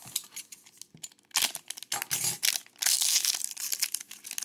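Foil wrapper of a Topps baseball card pack crinkling as it is handled and pulled at, in two loud stretches of rustling about one and a half and three seconds in.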